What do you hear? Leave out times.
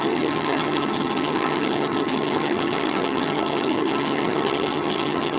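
GROWI three-point PTO slurry mixer, driven by a tractor's power take-off, running steadily at full work as it churns up the floating crust of liquid manure in an open pit.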